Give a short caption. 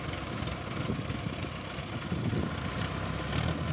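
Mahindra tractors' diesel engines running hard under load as one tows the other out of deep mud.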